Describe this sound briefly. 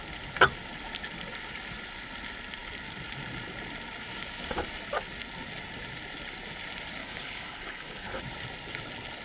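Underwater ambience recorded through a camera housing.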